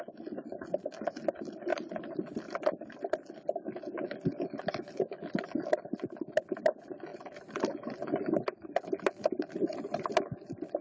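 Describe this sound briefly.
Underwater ambience picked up by a submerged phone: a steady muffled rumble of moving water, with dense irregular clicks and crackles all through.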